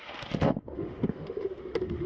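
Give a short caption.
Underwater sound picked up by a camera in its waterproof housing: a steady, muffled hum with gurgling.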